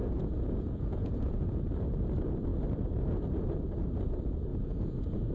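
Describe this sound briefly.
Wind buffeting the microphone of a camera riding on a moving electric bike: a loud, steady low rumble without a break.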